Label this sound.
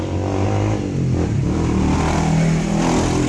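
motor vehicle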